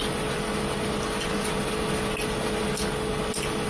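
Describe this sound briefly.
Eating by hand: scattered small sharp clicks and smacks, irregularly spaced, from chewing chicken and fingers picking meat off the bone, over a steady hum.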